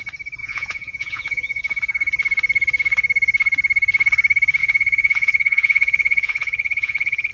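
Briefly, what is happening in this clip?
An animal's long, rapid, pulsing trill, held without a break and rising slowly in pitch.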